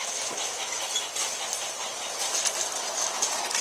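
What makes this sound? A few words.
model train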